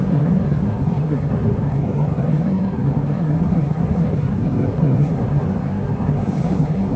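Steady running rumble inside a moving tram: wheels on the rails and the drive, heard from the passenger saloon.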